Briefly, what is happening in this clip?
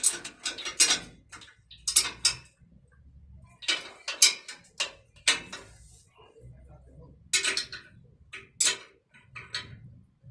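Irregular sharp metallic clicks and clinks as air-brake line fittings are worked onto a trailer's relay valve.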